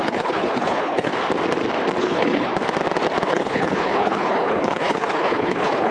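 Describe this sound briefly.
Loud aerial fireworks barrage: many shells launching and bursting in quick succession, their bangs and crackling running together without a break.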